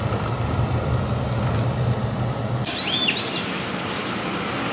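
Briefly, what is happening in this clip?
Low, steady road and engine rumble inside a moving car's cabin.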